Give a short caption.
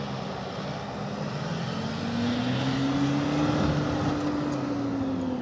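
Mitsubishi L200 pickup's engine pulling under load as it climbs a snowy slope.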